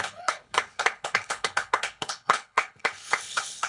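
A few people clapping by hand in a small room: separate, uneven claps rather than a dense roll, with a brief voice near the start.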